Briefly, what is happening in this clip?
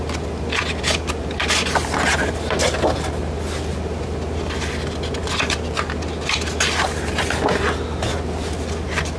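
Pages of a 12-by-12 cardstock paper pad being turned one after another.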